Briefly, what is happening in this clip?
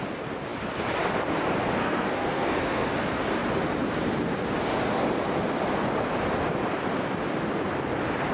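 Small sea waves breaking and washing up a stony shore.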